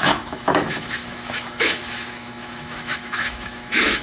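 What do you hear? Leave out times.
Handling noises at a workbench.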